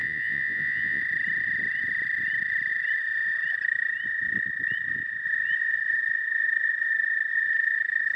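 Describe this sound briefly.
Chorus of toads: several long, steady trills overlap at slightly different pitches without a break.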